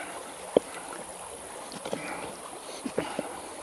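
Shallow river flowing over stones. About a second in there is a sharp click of stone on stone, and near the end a few lighter knocks, as a stone is set on top of a balanced stack.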